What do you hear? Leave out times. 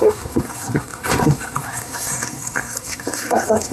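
Chickens clucking now and then while pecking at cooked mash in a feed bowl, with scattered sharp pecks.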